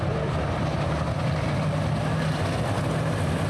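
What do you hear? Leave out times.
A field of winged sprint cars running round the dirt oval, their engines a steady drone throughout.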